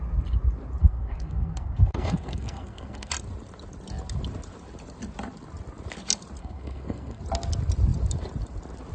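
Lumps of burning charcoal clinking and scraping against each other and the metal tongs as they are stacked in a steel grill: a scatter of irregular sharp clicks, the loudest about six seconds in.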